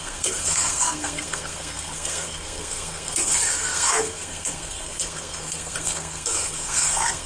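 A spatula stirs and scrapes through a thick curd-based fish curry in a wok, with scattered light taps and scrapes against the pan while the gravy simmers.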